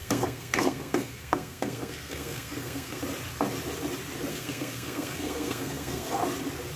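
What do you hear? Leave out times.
Steel spoon stirring and scraping a thick tomato-spice masala as it fries in a metal kadhai, over a steady sizzle.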